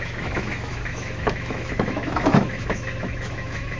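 Pickup truck engine idling with a steady low hum while people climb into its metal load bed, with scattered knocks and footfalls on the bed.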